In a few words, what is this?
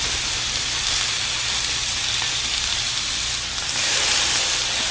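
frying meat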